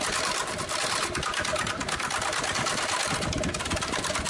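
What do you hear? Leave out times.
A hand-held turning tool cutting into a spinning wooden blank on a motor-driven wood lathe.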